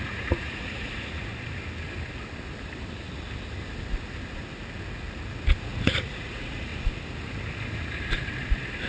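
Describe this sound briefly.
Muffled underwater noise picked up by a GoPro in its waterproof housing on a lead jigger, with scattered sharp clicks and knocks.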